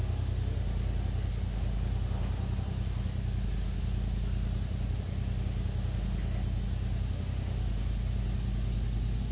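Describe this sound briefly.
Touchless automatic car wash at work: high-pressure water jets hissing over a side-by-side UTV against a steady low mechanical hum.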